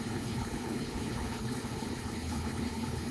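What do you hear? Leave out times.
Timesavers 37-inch wet belt grinder with its 20 HP motor running steadily, a constant even hum with a few held tones.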